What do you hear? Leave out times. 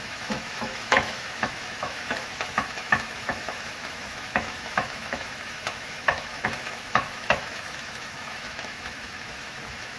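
Minced chicken sizzling as it fries in vegetable oil in a frying pan, stirred with a wooden spatula that knocks and scrapes against the pan in irregular clicks.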